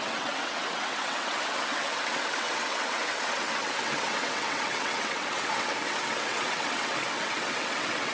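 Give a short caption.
Water of a stream and small waterfall rushing and splashing between boulders: a steady, even rush with no break.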